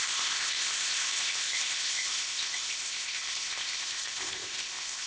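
Coconut pieces frying in hot coconut oil in a small cast-iron skillet: a steady sizzling hiss with scattered faint ticks, stirred with a spoon. The sizzle eases a little toward the end.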